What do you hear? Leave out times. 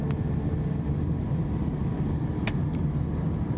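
Steady cabin roar inside an Airbus A319-114 on its approach: engine and airflow noise heard through the fuselage. Faint humming tones from its CFM56-5A engines drift slightly up and down in pitch as the thrust changes.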